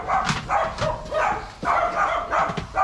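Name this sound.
dog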